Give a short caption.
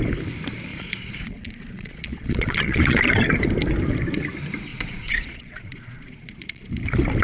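A scuba diver breathing through a regulator underwater.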